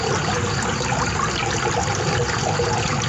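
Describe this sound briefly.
Koi pond fountain running, its water falling into the pond with a steady, unbroken trickling and splashing.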